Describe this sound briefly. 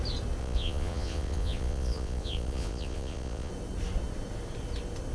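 Small birds chirping.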